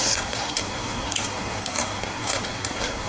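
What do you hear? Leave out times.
Close-miked chewing and biting of blood cockles and crisp fresh greens, with sharp crunches and clicks coming irregularly throughout over a steady low hum.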